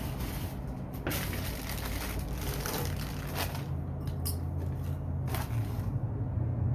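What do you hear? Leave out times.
Crinkling and rustling of wrapping being pulled off a beer glass by hand, with a few louder crackles.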